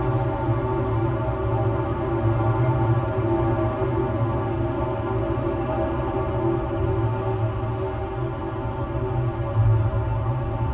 Maribor, Slovenia - one square meter: handrail support poles, first pair
a series of poles along the riverside that once supported handrails for the now-overgrown staircase down to the waters edge. the handrails are gone, leaving the poles open to resonate with the surrounding noise. all recordings on this spot were made within a few square meters' radius.
27 August 2012